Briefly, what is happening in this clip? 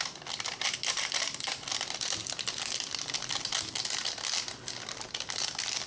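Crinkling of a plastic-foil soup base sachet as it is squeezed and shaken to empty the powder into a bowl.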